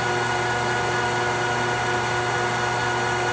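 Metal lathe running steadily during a facing cut on the end of a part, a constant hum with several steady tones. A single short click near the end.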